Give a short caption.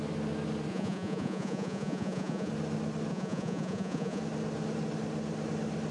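John Deere 1052 combine harvester running steadily while it unloads grain through its auger: an even engine and machinery hum with a constant hiss over it.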